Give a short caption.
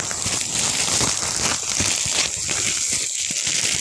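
Leafy rambutan branches rustling and crackling as they are handled, with many small snaps.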